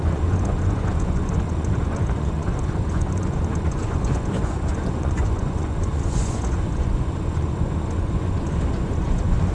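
Low, steady rumble of a car's engine and tyres heard inside the cabin while driving slowly on a wet street, with faint light ticking throughout and a short hiss about six seconds in.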